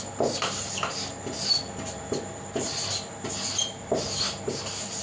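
Marker pen writing on a whiteboard: short, irregular strokes of scratching and rubbing, with a few brief high squeaks as the letters are drawn.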